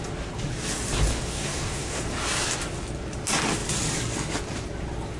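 Packing tape being slit with a knife and pulled from the lid seam of a styrofoam shipping box: a run of scratchy scraping and tearing noises, the sharpest and loudest about three and a half seconds in.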